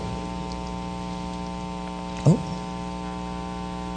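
Steady electrical mains hum in the microphone and sound system during a pause in the speech, with one brief rising squeak about halfway through.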